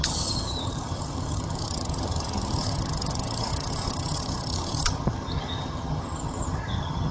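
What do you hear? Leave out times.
A spinning fishing reel being worked on a pike rod.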